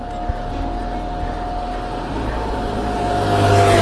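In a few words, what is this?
motor vehicle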